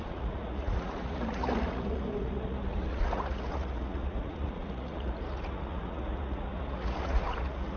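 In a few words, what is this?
waves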